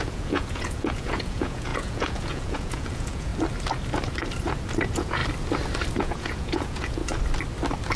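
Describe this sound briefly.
Wet, sticky clicking and squelching of a live octopus being handled.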